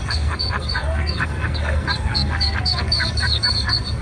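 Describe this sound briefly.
Mallard ducklings peeping together.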